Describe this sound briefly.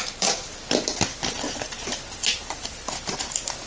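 Scrap pieces of a cardboard corner-protector blank being torn off by hand: about ten short, sharp rips at uneven intervals, with faint rustling of the cardboard between them.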